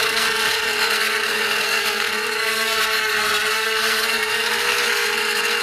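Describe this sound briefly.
FPV racing quadcopter's brushless motors and propellers whining steadily, heard up close from the onboard camera, the pitch dipping and rising slightly as the throttle changes.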